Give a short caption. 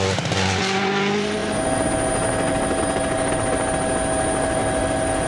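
Rally1 rally cars' turbocharged four-cylinder engines at stage speed.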